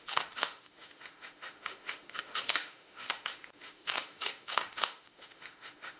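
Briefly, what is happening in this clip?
Rabbits chewing.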